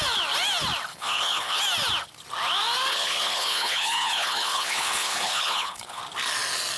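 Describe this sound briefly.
Jigsaw cutting a sheet of plexiglass.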